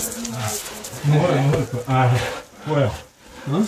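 Short bursts of a man's voice, about four of them with pauses between, unclear words or effortful vocal sounds.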